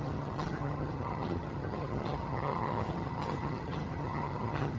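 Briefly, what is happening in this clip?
Interior of a Nishitetsu Tenjin Ōmuta Line limited express train running on the line: a steady rumble of wheels on rail, with scattered clicks over the rail joints.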